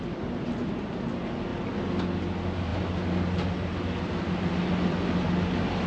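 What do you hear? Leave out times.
Sightseeing boat's engines running with a steady low hum, heard on board.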